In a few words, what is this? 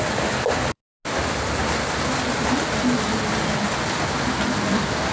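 cooking pot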